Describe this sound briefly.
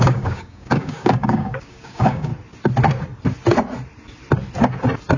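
Bottled drinks, mostly plastic water bottles, being set down one after another on pull-out cabinet shelf trays.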